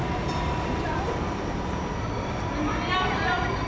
Soundscapes > Urban
Recording of passing train at the station platform
passing, railway, station, train, voices